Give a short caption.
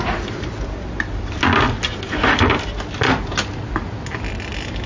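A few small clicks and knocks of tools and components being handled on a workbench during circuit-board soldering.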